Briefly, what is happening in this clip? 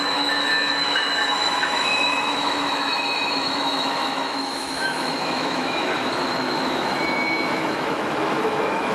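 Multi-locomotive diesel freight train, led by a GE ES44AH, passing close under power.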